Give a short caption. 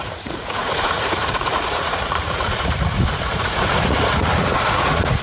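Skis sliding and scraping over groomed snow during a run downhill, a steady hiss with some wind rumble on the microphone.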